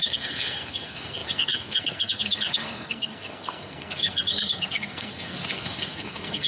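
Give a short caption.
A flock of chicks peeping: many short, high, falling cheeps coming in bursts with brief quieter lulls.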